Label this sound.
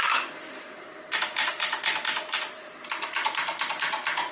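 computer keyboard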